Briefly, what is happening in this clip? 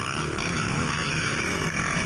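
Dirt bike engine being ridden hard off-road, its pitch climbing and dropping over and over as the throttle opens and closes and the rider shifts gears.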